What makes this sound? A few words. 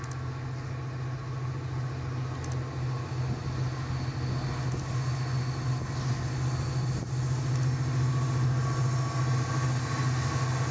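diesel locomotive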